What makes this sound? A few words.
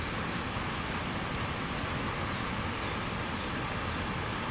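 background noise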